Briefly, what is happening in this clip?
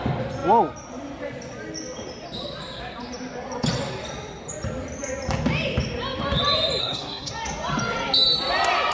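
A basketball dribbling and bouncing on a hardwood gym floor, under steady shouting and chatter from players, coaches and spectators, all echoing in a large gym.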